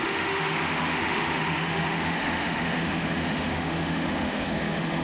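Diesel multiple unit engines running steadily with rail noise as trains move through the station, including a Class 166 Turbo diesel unit drawing into the platform.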